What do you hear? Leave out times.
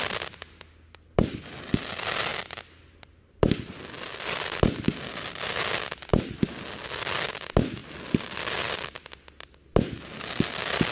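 A 31-shot, 25 mm fireworks cake (Lesli Showbrick Silver Crackle 31) firing shot after shot.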